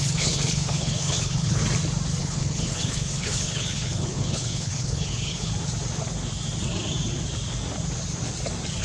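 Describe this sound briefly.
Outdoor natural ambience: a steady high hiss with short, repeated animal chirps.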